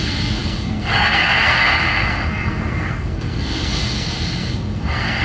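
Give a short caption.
A man breathing heavily under the effort of holding a plank.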